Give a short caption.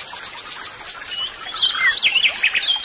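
A dense chorus of songbirds singing and chirping together. Fast repeated trills and short whistled phrases overlap without a break.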